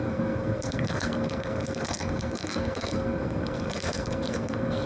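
Plastic wrapper of a Kit Kat bar crinkling and tearing as it is worked open by hand, in faint crackling bursts starting about a second in.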